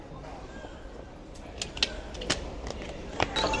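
Low background hum of an airport terminal hall, with a few short sharp clicks and taps scattered through it.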